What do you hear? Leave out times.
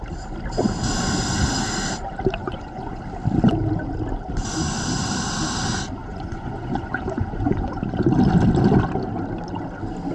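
Scuba breathing through a regulator underwater: a sharp hiss on each inhale and gurgling bubbles on each exhale, a few breaths over the stretch.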